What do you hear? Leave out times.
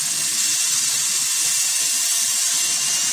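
Power drill spinning a fiberglass rod and rotary brush inside a flexible foil dryer vent duct.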